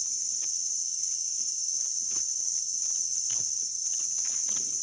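Steady high-pitched insect chorus, with faint small rustles and snaps in dry leaf litter as a hand picks mushrooms.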